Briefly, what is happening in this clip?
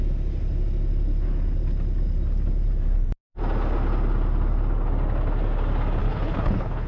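Heavy tow truck's diesel engine running, heard from inside the cab as a loud, steady low drone.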